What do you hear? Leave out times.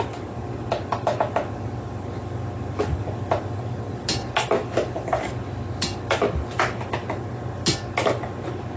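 A measuring spoon clicking and tapping against a paper bag and an enamelled saucepan as powdered brown gravy mix is scooped and tipped in, one tablespoon at a time: irregular light clicks and taps, sometimes in quick clusters, over a steady low hum.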